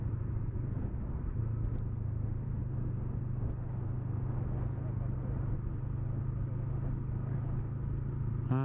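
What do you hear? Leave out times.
Yamaha MT-03 motorcycle engine running at a steady cruise, heard from the rider's seat with wind noise.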